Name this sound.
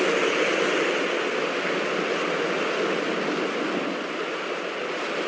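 water deluge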